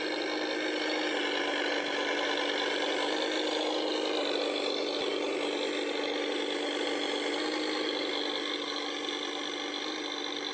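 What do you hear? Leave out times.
Simulated V8 engine sound from an RC sound unit for a 1:12 Tamiya M1025 Humvee model, running at a steady pitch.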